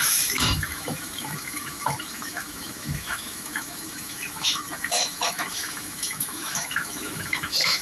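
A spatula stirring a steaming curry in a stainless steel pot, with soft bubbling and wet stirring sounds and a few sharp knocks of the spatula against the pot, the loudest about half a second in.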